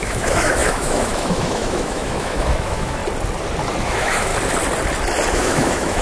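Strong gusty wind buffeting the microphone: a continuous, uneven rush with a low rumble that rises and falls with the gusts.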